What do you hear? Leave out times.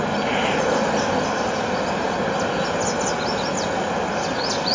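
Steady buzzing hum of a dense, populous honeybee colony on the frames of an open hive: a strong, healthy colony of about 50,000 bees.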